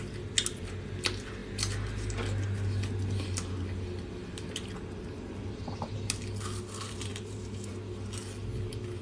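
Close-up chewing of a mouthful of papaya salad and sticky rice: scattered soft, wet mouth clicks and small crunches.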